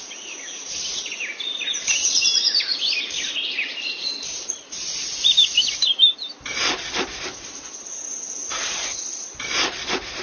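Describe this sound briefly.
Small hand trowel scraping and digging in damp sand in short, irregular strokes, with birds chirping and an insect's steady high buzz behind it.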